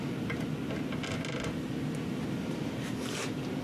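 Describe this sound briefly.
Steel connecting rod being hung on a balancing fixture over a scale: a few light metal clicks and clinks as it is handled and set in place, one with a brief ring.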